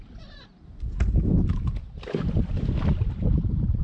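Bowfin splashing and thrashing at the water's surface beside the boat as it is let go, with the broadest, loudest splash about two seconds in.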